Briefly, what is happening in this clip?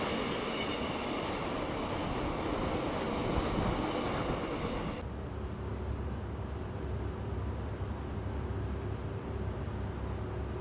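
A freight train of tank wagons passes close by a station platform: a loud, even rush of wheels and rattling cars.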